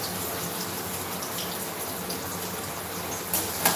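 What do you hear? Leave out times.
Tomato rice sizzling in a pan on a gas stove, a steady hiss that starts just after the opening and slowly eases, with a few sharp clinks of a ladle against the pan as it is stirred.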